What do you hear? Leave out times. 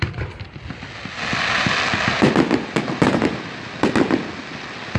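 Fireworks display: a few single bangs.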